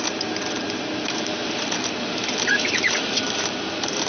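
Light, irregular clicks and small rattles of a Penn Fierce II spinning reel's handle being threaded in and cranked a few turns, with a few faint squeaks.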